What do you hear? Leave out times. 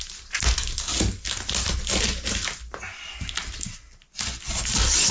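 Packing tape being slit and torn off a cardboard box, with rustling and knocks as the cardboard flaps are opened.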